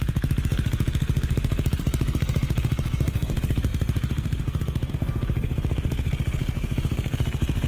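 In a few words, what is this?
motorcycle engine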